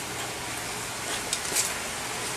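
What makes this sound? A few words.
rummaging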